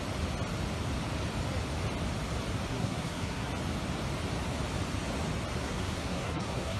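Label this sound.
rain and water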